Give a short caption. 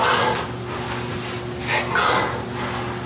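A man's hard breaths out during exercise.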